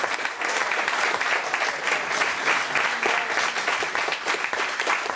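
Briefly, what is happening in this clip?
Audience applauding steadily: many hands clapping at once, a dense even patter.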